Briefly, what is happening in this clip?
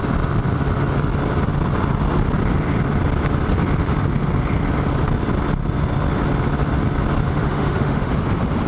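Yamaha Aerox scooter's single-cylinder engine running steadily at cruising speed while accelerating gently, with wind and road noise rushing over the microphone.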